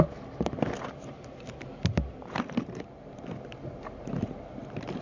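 Handling noise: an irregular run of sharp clicks and crackles, loudest in the first half, as the phone is moved close against the ant farm.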